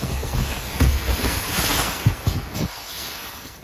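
Handling and rustling noise from a handheld camera moving around a vehicle cab, with a low rumble and several soft knocks in the middle that die down about three seconds in.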